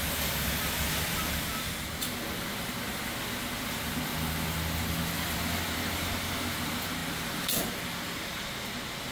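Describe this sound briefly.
Gas pump dispensing fuel.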